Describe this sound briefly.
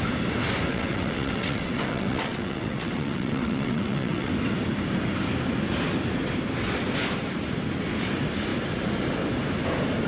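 Freight train of tank wagons rolling past close by: a steady rumble of steel wheels on rail, with scattered clicks and clacks as the wheels cross rail joints.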